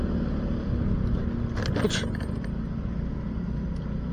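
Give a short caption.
Motorcycle engine running steadily while riding.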